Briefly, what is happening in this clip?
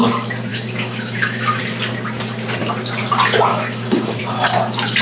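Water sloshing and dripping in a bathtub of ice water as a person shifts on the rim and climbs out.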